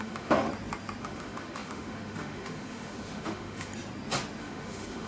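Crisp fried cannoli shell crunching as it is bitten and chewed, with one loud crunch about half a second in followed by small crackles, over a steady low hum.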